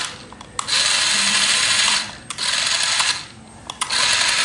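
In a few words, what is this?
gear motor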